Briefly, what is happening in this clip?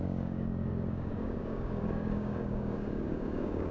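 A small 110cc commuter motorcycle's single-cylinder engine running under way, heard from the rider's seat.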